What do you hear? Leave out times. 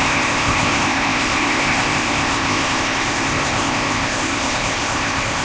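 Induction heat-treatment line for oil casing pipe running steadily: a constant machine hum with a steady low tone over an even hiss.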